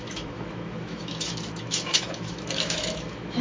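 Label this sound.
rustling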